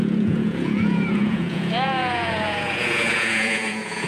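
Tap water running and splashing onto a plastic crate of toys, over a steady low motor hum, with a brief child's voice.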